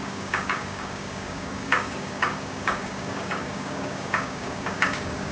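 About a dozen small, sharp clicks and taps at irregular intervals as hands handle the wiring and parts of an upturned radio-controlled car's chassis, over a faint steady hum.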